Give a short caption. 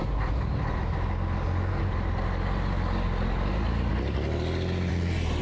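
Scania 113H truck's 11-litre six-cylinder diesel with a straight-piped exhaust running loud as it rolls past pulling a two-axle trailer.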